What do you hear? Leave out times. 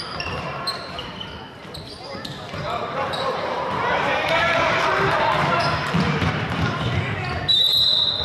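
A basketball game on a hardwood gym floor: sneakers squeak, the ball is dribbled, and the spectators' voices swell in the hall.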